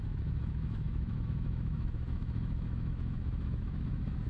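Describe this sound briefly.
Yamaha MT-07's parallel-twin engine running through an SP Tadao Power Box full exhaust while riding, a steady exhaust note.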